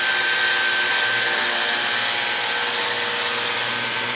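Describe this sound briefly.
Hart battery-powered pressure cleaner running steadily: the motor and pump give a steady whine under the hiss of the water spray.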